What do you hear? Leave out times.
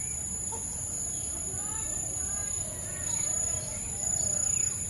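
A steady high-pitched insect drone.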